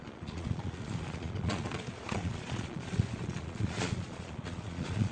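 Plastic wrapping rustling and crinkling as hands tear it off a small packet, with irregular crackles and low rumbling handling noise.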